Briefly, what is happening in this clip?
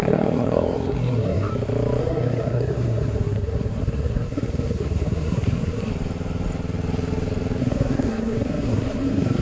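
Honda CBR150R's single-cylinder four-stroke engine running as the bike is ridden, heard from the rider's position.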